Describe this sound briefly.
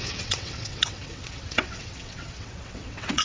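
A metal spoon scraping and clinking in a glass bowl of salt, with irregular light clicks.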